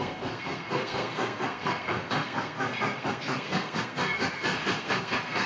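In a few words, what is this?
steam locomotive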